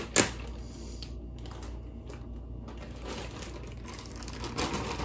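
Plastic steamer bag of hot broccoli crinkling as it is pulled open and handled: a couple of sharp crackles right at the start, then quieter, then denser crinkling building near the end.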